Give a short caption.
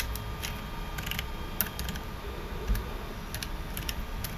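Computer keyboard typing: irregular key clicks, with a few pauses, over a low steady hum.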